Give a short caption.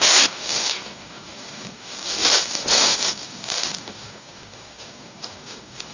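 Rustling and scuffing handling noise in a few short bursts.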